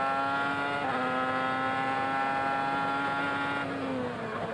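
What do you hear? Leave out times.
McLaren-Mercedes Formula One car's 3.0-litre V10 heard onboard at racing speed. The revs climb in stepped upshifts through three acceleration runs.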